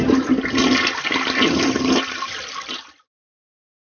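Toilet flushing: a rush of water that starts suddenly, fades, and cuts off after about three seconds.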